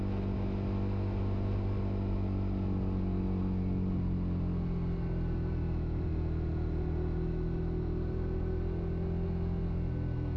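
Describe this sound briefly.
Suzuki GSX-R125's single-cylinder engine running under way.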